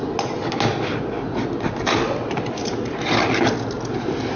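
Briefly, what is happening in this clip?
Cardboard shipping box being handled and opened: irregular scrapes, taps and rustles as a small knife slits the packing tape and the cardboard flaps are pulled back.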